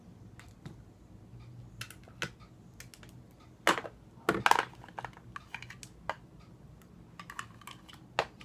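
Irregular small clicks and taps of plastic makeup tubes and cases being handled, with a few louder clacks near the middle and again near the end.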